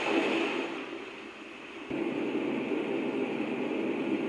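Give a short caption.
Sound machine's built-in ocean setting.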